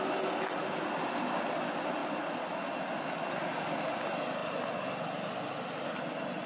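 Steady rushing outdoor background noise, with a few faint short clicks scattered through it.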